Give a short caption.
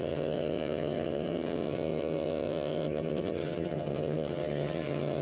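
Sport quad's engine heard from a camera on its own handlebars, running hard across sand, its pitch rising and falling continuously as the rider works the throttle.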